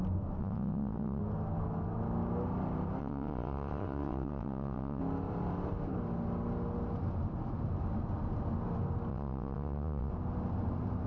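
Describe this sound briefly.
A V8 sports car engine driven hard on a race circuit, its pitch repeatedly climbing and dropping as it works up and down the rev range, over a constant low road and wind rumble.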